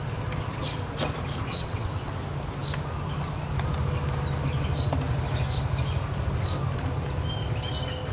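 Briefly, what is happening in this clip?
Steady high-pitched insect drone.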